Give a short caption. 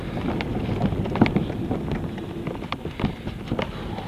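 Rumble and rattle of a Garmin VIRB action camera jolting over bumpy grass, with frequent sharp knocks and wind on the microphone.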